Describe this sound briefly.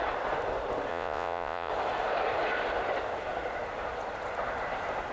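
A two-car diesel railcar running along the track.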